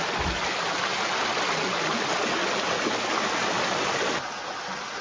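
Shallow stream rushing and splashing down a small cascade over rocks, close up: a steady rush of water that drops suddenly in level about four seconds in.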